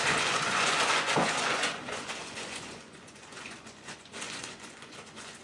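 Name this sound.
plastic bag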